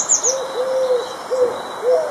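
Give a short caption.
Garden birds calling over a steady background hiss: short, high chirps from small birds throughout.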